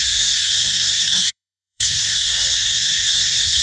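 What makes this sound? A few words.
insects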